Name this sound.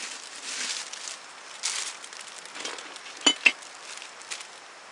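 knocks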